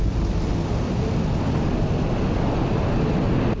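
Pressure washer's rotating turbo nozzle spraying: a steady rushing noise with a low rumble underneath.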